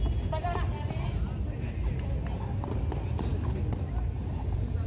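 Voices of players and onlookers during a kabaddi raid, heard over a steady low rumble. A few light knocks come through, the clearest about three and a half seconds in.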